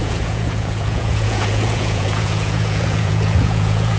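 Small waves washing and splashing against rocks at the water's edge, with a steady low hum underneath.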